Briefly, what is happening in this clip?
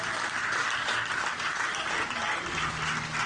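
A crowd of guests applauding, many hands clapping steadily together.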